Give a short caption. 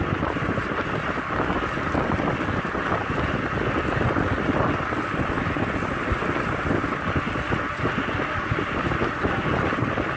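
Wind rushing over the microphone of a camera moving along with a cyclist on the road: a steady buffeting noise.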